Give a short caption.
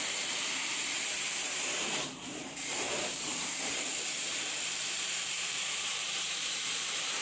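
Truck-mounted hot water extraction carpet wand spraying and vacuuming a stain out of carpet, a steady loud hiss.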